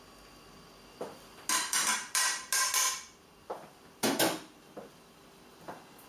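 A metal fork and frying pan clinking and knocking against china plates and the hob: a quick run of ringing clatters a second or two in, two loud knocks past the middle, then a few single taps.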